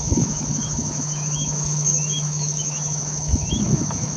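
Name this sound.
cricket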